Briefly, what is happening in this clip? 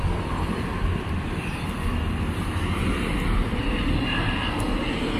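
Road traffic noise: motor vehicles running and passing.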